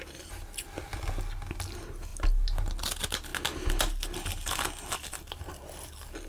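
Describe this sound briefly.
Packed powdery ice crunching as it is chewed close to the microphone.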